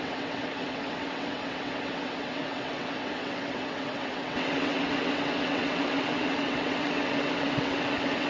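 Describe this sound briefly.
Small 12-volt cooling fans on a Peltier cooler module's heatsinks running.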